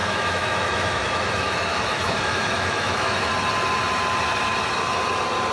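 Kingston HL2500 engine lathe running with its chuck spinning, giving a steady hum with a whine of several held tones. A higher tone joins about halfway through and fades shortly before the end.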